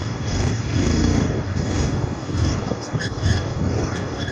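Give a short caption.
A 400 cc ATV's engine running loudly with the quad under way, with frequent knocks and rattles from the machine.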